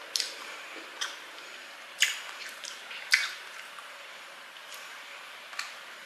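A person chewing food close to the microphone, with about six short, wet mouth smacks spread unevenly between quiet stretches.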